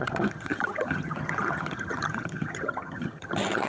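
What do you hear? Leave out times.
Shallow sea water sloshing and gurgling around a wading angler's legs.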